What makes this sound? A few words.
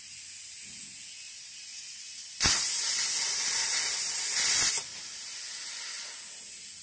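plasma cutter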